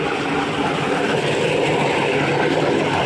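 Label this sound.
gushing water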